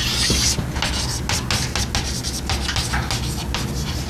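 Chalk on a blackboard: a smooth stroke scraping across the board for under a second, then a quick run of sharp taps and short scratches as a word is chalked out letter by letter.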